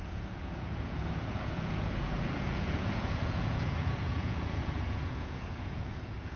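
Low vehicle rumble with traffic noise, swelling to its loudest around the middle and then easing off, like a vehicle going past.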